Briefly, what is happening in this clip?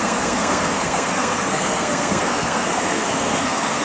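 Shallow rocky stream running over stones and small cascades, a steady, unbroken sound of flowing water.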